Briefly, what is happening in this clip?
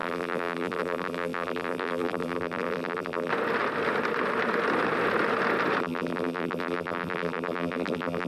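Car driving in the rain: a steady mix of engine noise and tyre hiss on wet road, with a constant hum.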